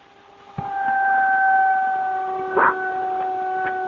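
RC model airplane's motor running in flight: a steady, even-pitched tone that comes in sharply about a second in, then slowly fades with its pitch drifting a little lower. A short knock sounds as the tone begins, and a brief rustle comes just before three seconds.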